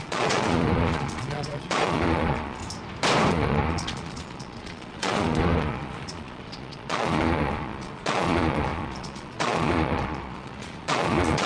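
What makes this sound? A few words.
gunshot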